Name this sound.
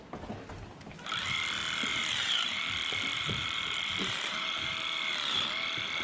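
hair clippers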